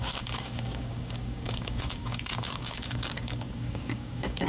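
Small scissors snipping through a foil blind-bag packet, and the foil crinkling as the bag is handled and opened: a run of sharp crackles and clicks.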